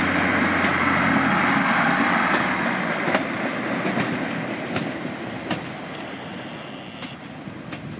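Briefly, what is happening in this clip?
MÁV Bzmot two-axle diesel railcar passing by.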